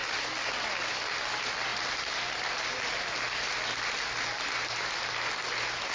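Audience applauding steadily. The applause cuts off suddenly near the end.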